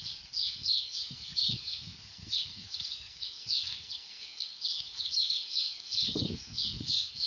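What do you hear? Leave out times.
A large flock of small birds chattering all at once in a tree: a dense, unbroken stream of quick high chirps.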